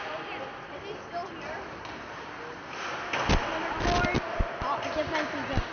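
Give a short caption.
Ice hockey play echoing in a rink: repeated sharp knocks and slams of the puck and sticks against the ice and boards, scattered through, with players and spectators shouting over them.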